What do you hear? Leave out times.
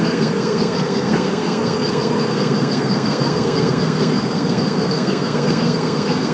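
A mass of honey bees buzzing steadily on and around frames lifted from an open hive.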